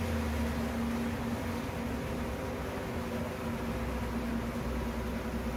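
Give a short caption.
Pontoon boat's outboard motor running underway over a steady rush of wind and water.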